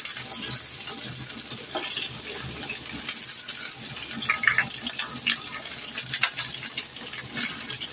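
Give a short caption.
Raw shrimp frying in hot oil in a wok.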